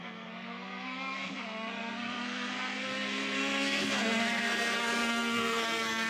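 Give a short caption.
Two sport side-by-sides accelerating flat out side by side: a Yamaha YXZ's three-cylinder engine with an aftermarket Alba exhaust revs up through its gears.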